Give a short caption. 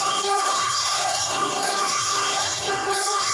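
Drill bit sharpening machine's spindle motor whining as it runs.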